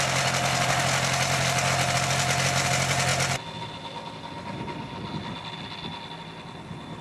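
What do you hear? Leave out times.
Gyroplane's pusher engine running steadily, loud and close.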